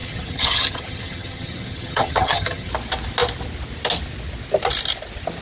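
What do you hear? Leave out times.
Hand ratchet with a 13 mm socket clicking in short, irregular bursts, with separate sharp ticks of metal between strokes, as the alternator mounting bolts are loosened.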